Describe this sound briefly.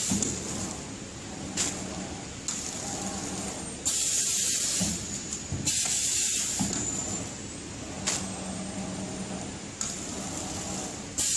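ATM 700X horizontal flow wrapping machine running.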